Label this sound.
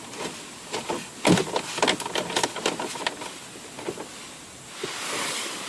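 air vent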